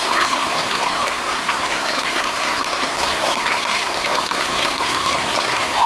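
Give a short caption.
A steady rushing, water-like hiss with a few faint short chirps scattered through it.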